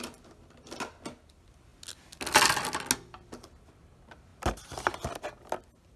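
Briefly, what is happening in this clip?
Plastic paint markers clattering and clicking as they are picked up and dropped into a tin lunchbox, in irregular bursts of knocks and rattles with short pauses between.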